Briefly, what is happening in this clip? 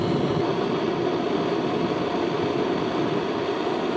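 Handheld gas-cartridge blowtorch lit and running with a steady, loud flame hiss while it heats a small steel part red-hot.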